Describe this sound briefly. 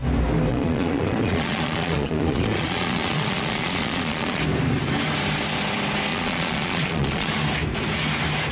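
An engine running steadily.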